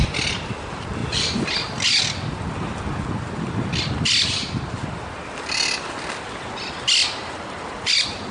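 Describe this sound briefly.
A large flock of feral pigeons pecking and shuffling as it feeds on scattered rice, a steady busy rustle.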